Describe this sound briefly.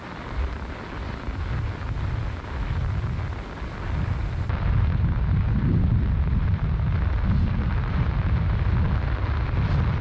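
Gusty wind rumbling and buffeting the microphone over a steady hiss of rain and wind, with the background changing abruptly a few times.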